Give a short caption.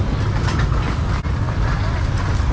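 Steady low rumble of street traffic, with scattered faint clicks and clatter.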